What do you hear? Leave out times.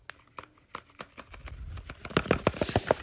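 Paper crinkling and rustling in scattered crackles that grow louder and denser into a burst of sharp crackles.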